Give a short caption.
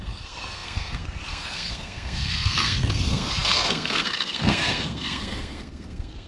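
Arrma Mojave RC truck's electric motor whining up and down as it is throttled on and off across grass, with tyre and scrape noise and a low rumble underneath.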